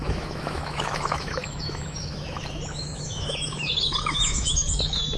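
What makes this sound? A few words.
bird song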